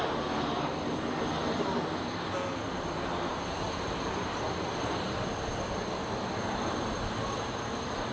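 Aircraft turbine engines running with a steady roar and a thin, steady high whine.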